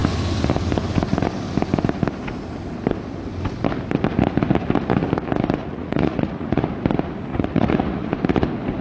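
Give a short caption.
Senatore Fireworks aerial display: a rapid, continuous barrage of shell bursts and crackling reports.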